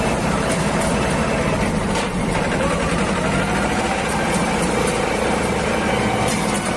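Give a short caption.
Mahindra Jivo 245 DI 4WD compact tractor's two-cylinder diesel engine running steadily as it drives along.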